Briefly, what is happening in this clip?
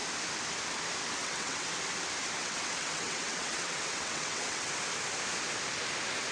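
Steady rain falling on corrugated metal roofing sheets and a wet street, an even continuous hiss.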